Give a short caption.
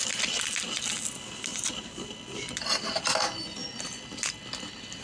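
A metal spoon stirring powdered coffee and mushroom mix into a little water in a glass.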